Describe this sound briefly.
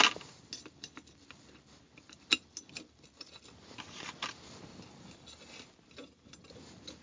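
Steel needle-bearing races of a Cannondale Headshok fork clinking and clicking as they are handled and fitted around the inner shaft. The small metal clinks come at irregular intervals.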